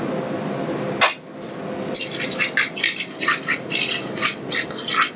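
A fork scraping and clinking against a stainless steel mixing bowl as pie-crust dough is stirred, about three to four quick strokes a second from about one and a half seconds in. Before that comes a steady rushing noise, ended by a single knock.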